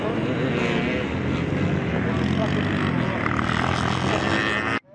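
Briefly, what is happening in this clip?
Classic motocross motorcycle engines running on the track, their pitch rising and falling as the riders open and close the throttle while passing.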